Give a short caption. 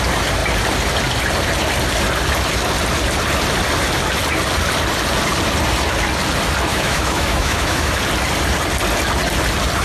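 Heavy rain falling steadily on a concrete patio and the surface of a swimming pool, an even hiss with faint scattered ticks of drops.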